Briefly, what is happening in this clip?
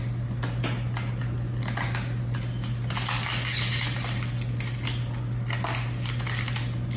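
Thin plastic water bottle crackling in scattered sharp clicks as it is drunk from fast.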